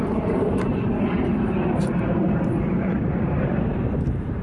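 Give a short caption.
A jet aircraft climbing out after takeoff.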